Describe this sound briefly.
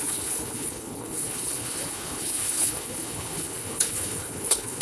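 Noodles frying in a large wok with a steady sizzle, and a metal spatula scraping and clacking against the pan several times.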